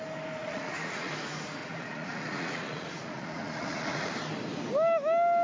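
Double-stack container freight train rolling past close by, a steady noise of wheels on rail. About five seconds in, a man lets out a long, loud held yell over it.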